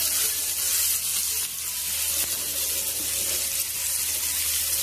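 Masala-coated silver pomfret sizzling steadily in hot rice bran oil in a frying pan, just laid in to fry.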